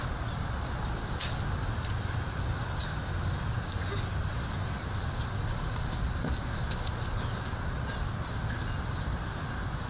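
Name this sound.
outdoor ambience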